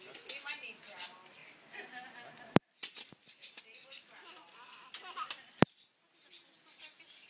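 Indistinct voices in a small room, with two sharp clicks about three seconds apart that are the loudest sounds.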